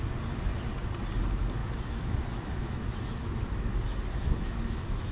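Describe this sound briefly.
City street traffic.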